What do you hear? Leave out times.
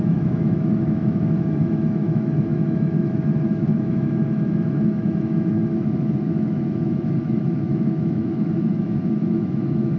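GE90 turbofan engines of a Boeing 777-300 heard inside the cabin, a loud, steady roar with a thin whine on top.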